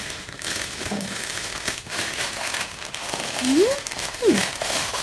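Clear plastic bag crinkling and crackling as it is handled and worked open by hand, with a brief rising-then-falling hum from the child about three and a half seconds in.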